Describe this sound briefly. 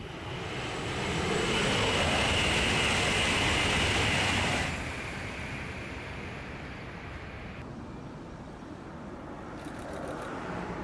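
N700S shinkansen trains on elevated track.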